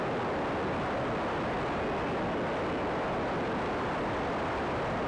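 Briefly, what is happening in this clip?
Steady rush of wind and electric motor and propeller noise, picked up on board a Stryker RC flying wing in flight.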